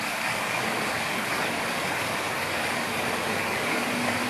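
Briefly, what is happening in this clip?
Steady rushing background noise with no distinct events.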